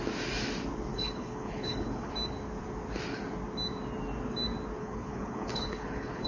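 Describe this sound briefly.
Short high beeps from a photocopier's touchscreen as its settings are tapped, many of them at irregular intervals, over a steady faint hum.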